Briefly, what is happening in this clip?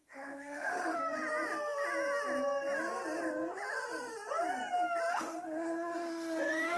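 A litter of Springador (springer spaniel × Labrador) puppies howling together.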